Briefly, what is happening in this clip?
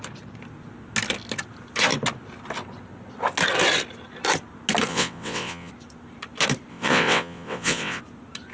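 Tech Deck fingerboard being flicked and landed: repeated sharp, irregular clacks of the small deck and wheels hitting the hard tabletop and cardboard boxes, with a couple of short scraping slides.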